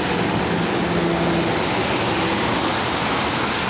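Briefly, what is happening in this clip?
Highway traffic passing close by: trucks and cars rushing past.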